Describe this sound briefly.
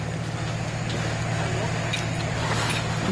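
A fire engine's engine runs at a steady speed, pumping water to the attack hose lines, heard as a constant low drone. Voices and a few short knocks come over it.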